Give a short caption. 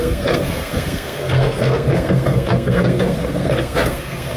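Komatsu PC500LC excavator's diesel engine running under load as its bucket digs into rocky soil.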